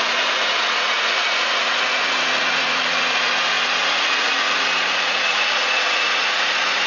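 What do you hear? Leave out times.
2011 VW Golf 6 GTI's turbocharged 2.0-litre four-cylinder, in stock tune, making a full-throttle pull on a chassis dyno.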